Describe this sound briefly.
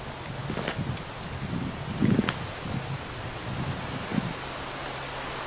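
Shrub roots cracking and snapping as a rope-and-pulley pull slowly tips the bush out of the ground: scattered single sharp cracks.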